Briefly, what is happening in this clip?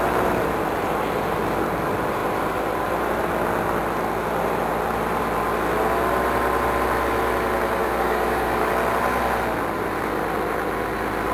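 Paramotor engine and propeller running in flight. The engine note rises and falls gently several times as the throttle is eased on and off.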